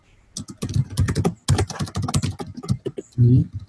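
Typing on a computer keyboard: a fast run of keystrokes that thins out near the end.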